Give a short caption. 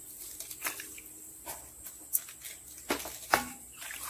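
Scattered small splashes and drips of shallow water as a small gill net is handled by hand to pick out caught fish.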